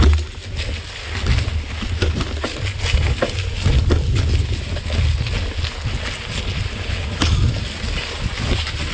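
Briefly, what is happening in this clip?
Wind buffeting the microphone of a camera riding on a moving mountain bike, a steady low rumble, with frequent knocks and rattles as the fat-tyre bike rolls over the leaf-covered dirt trail.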